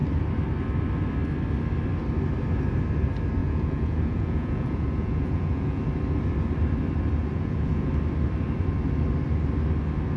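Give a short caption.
Steady cabin noise inside an Airbus A320 in flight: a deep, even rumble of engines and rushing air with a faint steady whine over it.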